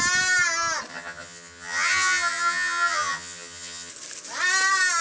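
Goats bleating: three long, high calls in turn, each held for about a second and a half with a slight rise and fall in pitch. The first ends about half a second in, and the third begins near the end.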